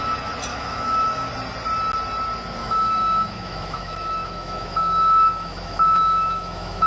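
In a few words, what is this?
reversing alarm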